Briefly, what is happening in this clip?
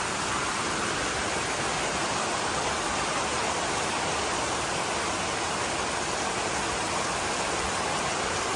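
Steady rain falling on grass, shrubs and trees, an even hiss throughout.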